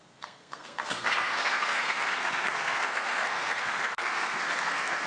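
Audience applause, beginning with a few scattered claps and filling out into steady clapping about a second in.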